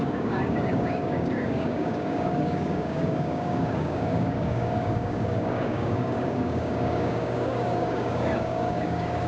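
Steady loud din of an indoor boat ride, a constant hum under it, with people talking over it.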